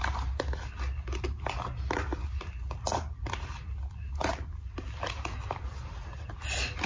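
Thin plastic tub of slime handled and squeezed: irregular crackles and clicks, with a few sharper clicks about one and a half, two and a half and four seconds in.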